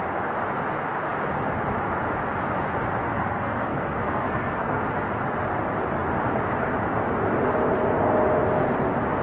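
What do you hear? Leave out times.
Boeing 777's twin turbofan engines on final approach with gear down: a steady jet rumble, with a few faint steady tones in it, that slowly grows louder as the airliner closes in overhead.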